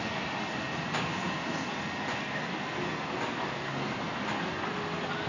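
Mine-train family roller coaster rolling past close by on its steel track: a steady rumble of wheels on rail, with a couple of faint clicks.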